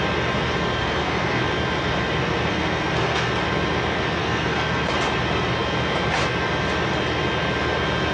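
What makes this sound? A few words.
machine noise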